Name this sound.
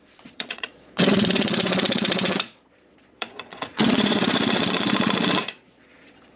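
impact wrench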